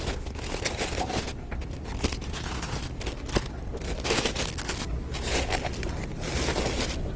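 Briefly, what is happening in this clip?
Plastic packaging crinkling and rustling in irregular bursts as plastic-wrapped packs of toilet paper are pulled and stacked, over a low steady rumble.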